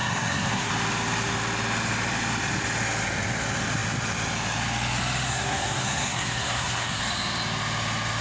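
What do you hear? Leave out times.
Farm tractor's diesel engine running steadily under load, its pitch shifting a few times as it backs a loaded trolley into place and works the hydraulics that raise the tipping trolley to dump soil.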